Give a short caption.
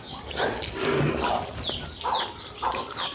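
Close-up eating sounds: wet chewing and lip-smacking from two people eating fish khichdi by hand from steel plates.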